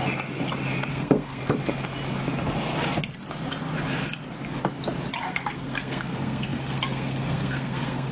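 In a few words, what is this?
pouring liquid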